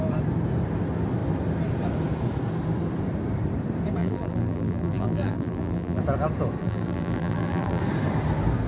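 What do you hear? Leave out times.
Steady road and engine rumble heard inside the cabin of a car cruising on a highway, with faint voices now and then.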